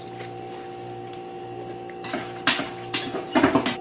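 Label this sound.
sizzling meat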